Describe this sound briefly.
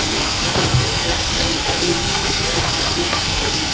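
Wilesco D375 live-steam toy engine hissing steadily, with faint irregular bubbling or gurgling from its boiler.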